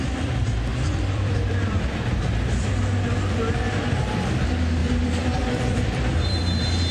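Stadium crowd noise: a steady roar from the stands during a football match broadcast.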